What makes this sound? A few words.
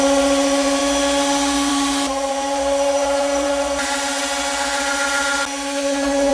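orbital sander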